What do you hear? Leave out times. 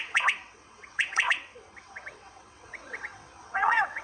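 Quail calling over and over.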